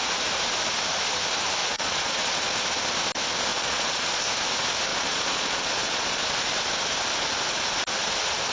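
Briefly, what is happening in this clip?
Steady loud hiss like static or rain.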